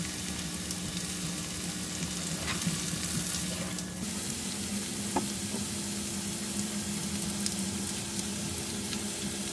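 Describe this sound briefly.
Shredded potato pancake frying in oil in a nonstick pan: a steady sizzle over a low hum.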